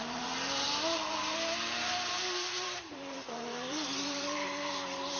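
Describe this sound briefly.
Nissan RPS13 drift car sliding through a corner, its engine revving up and down with the rear tyres squealing.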